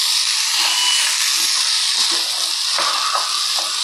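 Chopped carrot, brinjal, capsicum and potato sizzling in a little sunflower oil in a nonstick frying pan, a steady hiss, with a light click about three seconds in.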